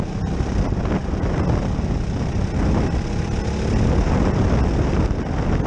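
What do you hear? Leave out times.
Go-kart engine at racing speed, heard from on board with heavy wind rush on the microphone.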